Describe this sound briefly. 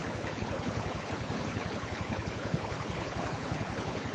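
Steady rush of flowing river water along the bank.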